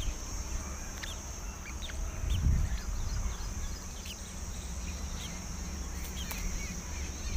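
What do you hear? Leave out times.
Small birds chirping: many short, quick, falling chirps scattered throughout, over a steady high hiss and a low wind rumble.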